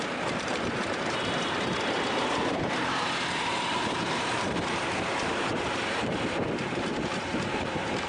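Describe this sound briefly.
Steady, loud ride noise from an engine-driven rickshaw travelling along a busy road: its engine running and the rumble of the ride, mixed with the noise of passing traffic.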